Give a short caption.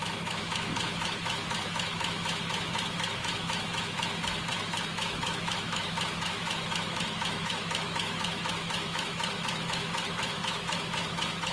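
Homemade magnet-driven crank mechanism running steadily on its small DC electric motors: a constant motor hum with a fast, even mechanical clatter from the moving crank linkage.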